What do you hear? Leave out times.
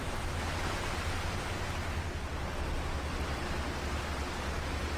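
Steady rushing noise of wind and choppy water, with wind rumbling on the microphone.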